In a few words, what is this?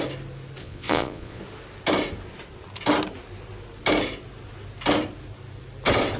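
tower clock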